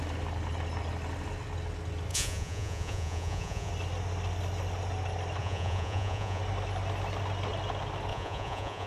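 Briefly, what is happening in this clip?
Diesel dump truck engines running heavily.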